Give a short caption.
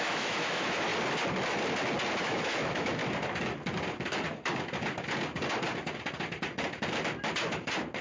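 A long string of firecrackers going off at close range, bangs so rapid that they merge into one dense, loud crackle.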